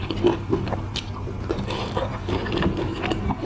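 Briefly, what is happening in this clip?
Close-up biting and chewing of crispy fried pork in sweet-and-sour sauce (guobaorou).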